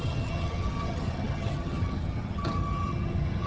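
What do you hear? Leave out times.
Forklift backup alarm beeping repeatedly over a low engine rumble.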